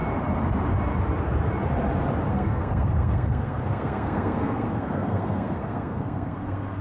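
Street traffic: the steady rumble of cars and tyres on the road, slowly fading over the second half.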